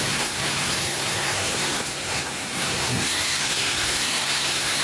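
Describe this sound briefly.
Marinated boneless chicken pieces sizzling as they fry in hot oil in a flat pan while being stirred with a spatula.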